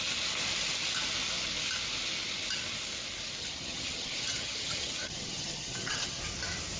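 Chopped long beans and green chillies sizzling as they are stir-fried in a wok, with a metal spatula scraping and tapping against the pan about once a second.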